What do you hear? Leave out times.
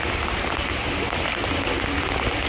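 Freezing rain falling: a steady hiss dotted with many small, sharp drop impacts ticking on hard, icy surfaces.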